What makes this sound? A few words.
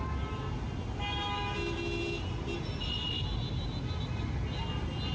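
traffic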